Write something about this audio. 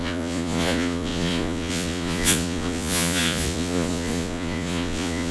In a goverment office people work and walk around their desk. Recorded with zoom H2n in stereo.